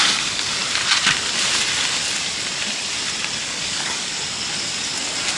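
Rustling of leafy plant cuttings and a cloth sack being handled, with two sharp clicks about a second in.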